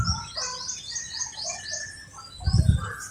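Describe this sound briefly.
Small birds chirping in quick repeated notes, with a rooster crowing.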